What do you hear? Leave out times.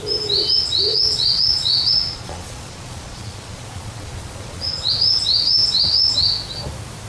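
A small songbird singing.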